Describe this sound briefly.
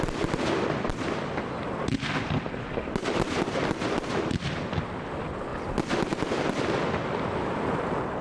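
Professional fireworks display: aerial shells bursting in a dense, continuous barrage, many sharp bangs in quick succession over a steady din of further reports.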